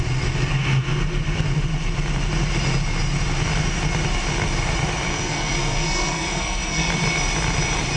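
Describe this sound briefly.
Aircraft engines running at high power on a carrier flight deck, a loud, steady din of jet and turboprop noise from aircraft at the catapults.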